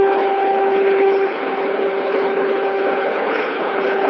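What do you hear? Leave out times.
Heavy dockside machinery running steadily: a constant humming whine over a broad, even machine noise, with a few faint clicks.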